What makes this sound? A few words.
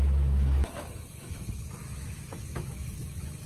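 boat motor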